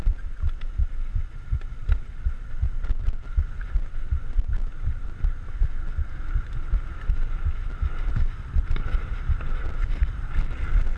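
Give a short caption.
Mountain bike ridden fast over a rough dirt and gravel track: wind buffeting on the microphone and the continuous rumble and jolting rattle of the tyres and bike over the ground, with a steady high whine underneath.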